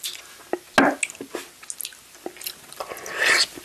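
Close-miked eating of a sauce-coated chicken wing: a sharp, loud bite about a second in, then small wet chewing sounds and a longer stretch of wet chewing near the end.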